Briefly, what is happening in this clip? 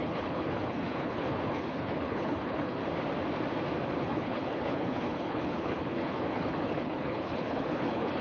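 Freight cars of a long freight train rolling across a high steel trestle bridge: a steady, unbroken noise of wheels and cars on the steel span.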